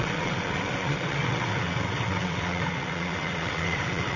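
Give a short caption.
Philips SlimStar HN3156 washing machine running with its rear panel off, the motor turning the drum pulley by belt: a steady mechanical noise with a low hum.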